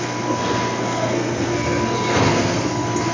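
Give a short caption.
A steady machine hum with a thin high whine running through it, and a few light metal clinks of hand tools on steel well pipe.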